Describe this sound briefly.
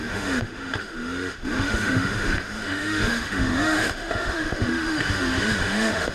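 Dirt bike engine revving up and down in quick, repeated throttle bursts as the bike is ridden up a forest trail, with sharp knocks and rattles from the bike over rough ground.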